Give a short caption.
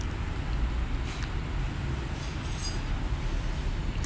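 Steady low rumble of background noise, with a few short metallic clicks and scrapes from a screwdriver working the terminal screws and wires of a three-phase motor's reversing switch.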